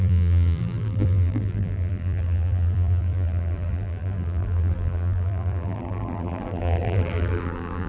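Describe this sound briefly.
Road traffic passing close by.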